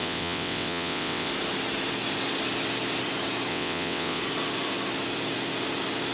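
Vacuum coolant evacuator running steadily, its hose down in the radiator sucking out coolant: an even whirring hum with hiss and no breaks.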